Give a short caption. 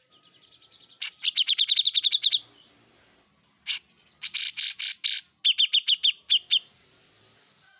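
Grey-cheeked bulbul (cucak jenggot) singing in full voice.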